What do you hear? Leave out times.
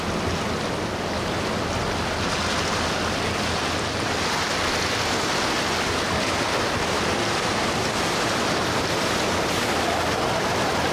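Steady rush of water from a passing Sea Ray motor yacht's bow wave and wake, with a low steady engine hum underneath.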